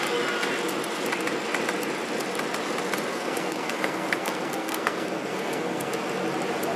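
Model freight train cars rolling past close by on their track: a steady clattering run of wheels with many small clicks over a faint steady hum.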